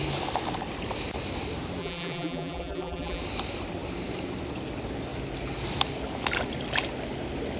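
Steady rushing of the fast-flowing creek, with a few light clicks a little past the middle.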